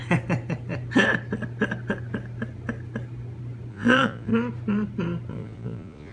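Laughter in a quick string of short bursts, then a few more laughing syllables about three and a half seconds in, over a low steady hum.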